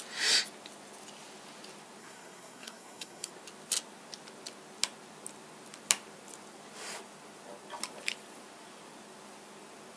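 A Nexus 5's plastic inner back cover being fitted and pressed down onto the phone. There is a short scrape of plastic near the start, then a series of sharp plastic clicks as its clips snap into place, the loudest about six seconds in.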